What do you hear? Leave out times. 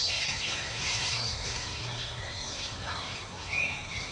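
Wild birds chirping and calling.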